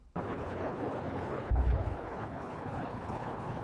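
Steady, even background noise that starts suddenly, with a short, deep thump just under two seconds in.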